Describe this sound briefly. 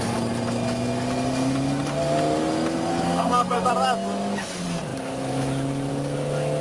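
A car engine driven hard on a race circuit.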